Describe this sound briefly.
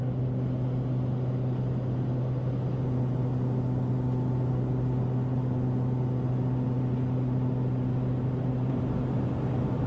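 Cabin drone of a Cessna 208B Grand Caravan's single PT6A turboprop engine and propeller in the climb just after takeoff: a loud, steady hum with a strong low tone and fainter higher tones over a rushing noise.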